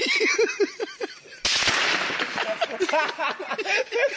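A single rifle shot cracks about one and a half seconds in, with a long echo trailing off after it, the sniper firing at the decoy held up on a stick. Men snicker and chuckle before and after the shot.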